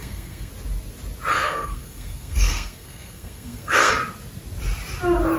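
A woman breathing hard through a single-leg deadlift: three faint, short, sharp breaths about a second or so apart. Near the end comes a brief voiced sound.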